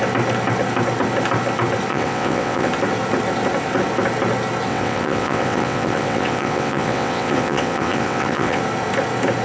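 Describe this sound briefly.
Cotton swab scrubbed back and forth over the solder balls of a GPU chip.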